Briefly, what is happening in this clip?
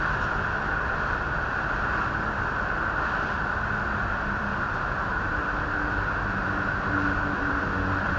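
Steady rumble and hiss of fire-truck engines running.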